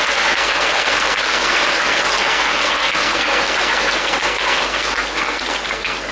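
Audience applauding, the many claps dying away over the last couple of seconds.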